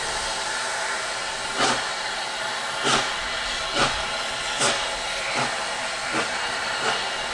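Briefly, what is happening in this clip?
Steam locomotive starting away.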